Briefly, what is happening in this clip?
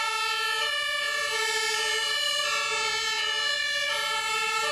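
German fire engines' two-tone sirens (Martinhorn) alternating high and low over and over, more than one siren sounding at once and out of step.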